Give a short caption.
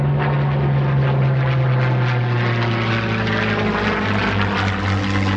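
Supermarine Spitfire's Rolls-Royce Merlin engine and propeller passing, its note sliding steadily lower with a sweeping, phasing quality.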